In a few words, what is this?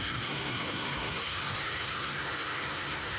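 hair dryer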